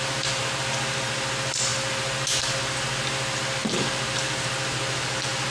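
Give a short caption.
Hot sauce bottle and small glass dish being handled as sauce is poured into the dish, giving about seven scattered light clicks and taps. Under them runs a steady low electrical hum.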